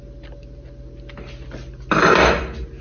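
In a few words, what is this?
microwave, oven door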